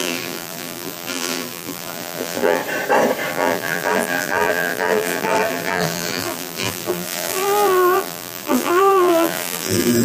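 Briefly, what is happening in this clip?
Dog whining during whelping.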